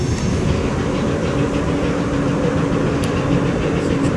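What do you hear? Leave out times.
Wooden passenger coaches behind a 4-4-0 steam locomotive rolling past.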